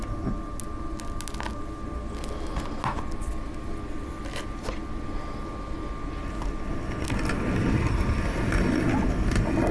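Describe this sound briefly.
Metal perforated grinding plate being worked off the front of a meat grinder by hand.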